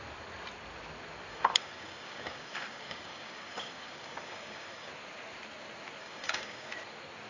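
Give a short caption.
Scattered sharp metal clinks and taps of a wrench and steel gears being handled on a diesel engine's gear case, about half a dozen in all.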